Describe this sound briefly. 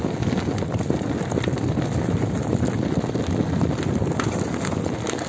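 Mountain bike rolling over gravel and dirt on a flat tyre.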